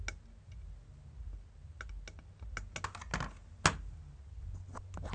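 Irregular light clicks and taps, bunched in quick runs, with one sharper, louder click about three and a half seconds in.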